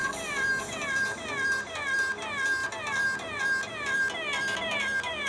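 A recorded cat meow from a cat soundboard app, played over and over about twice a second. Each meow is the same short call, falling in pitch and then levelling off.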